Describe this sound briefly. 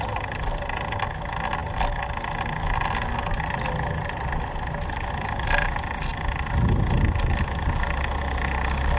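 Riding noise from a recumbent trike on the move: a steady rumble of road and rolling noise.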